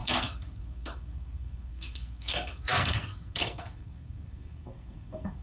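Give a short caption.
A eucalyptus wood blank squeezed in a hydraulic bottle-jack press, giving off irregular sharp clicks and small cracks as the load builds.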